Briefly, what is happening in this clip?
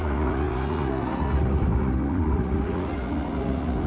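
Four brushless motors of a 5-inch FPV freestyle quad (BrotherHobby R3 2300kv motors on Dalprop 5045 propellers) whining, the pitch sliding up and down with the throttle.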